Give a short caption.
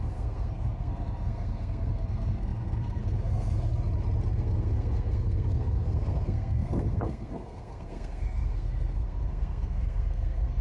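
1960 Ford F-600 grain truck's engine running steadily, a low rumble heard from inside the open cab.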